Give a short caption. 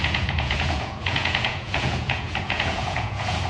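Paint roller on an extension pole rolling paint onto a concrete block wall.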